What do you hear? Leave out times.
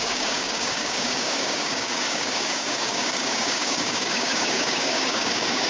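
A shallow mountain stream running over rocks, a steady rush of water.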